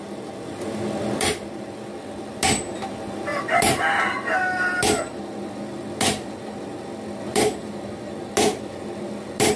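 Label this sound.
sledgehammer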